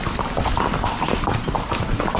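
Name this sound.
horse hooves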